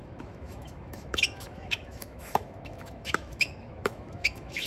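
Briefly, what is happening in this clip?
Pickleball paddles striking the plastic ball and the ball bouncing on the court: a dozen or so sharp pops and knocks at an uneven pace, some overlapping, as from play on more than one court.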